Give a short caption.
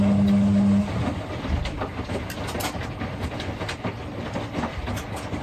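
Hoover H-Wash&Dry 500 washer-dryer in its cottons main wash: the drum motor runs with a steady low hum while the wet load tumbles.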